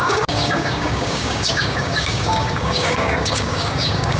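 A few light clicks of metal spoons against bowls during a meal, over faint bird calls and a steady low background.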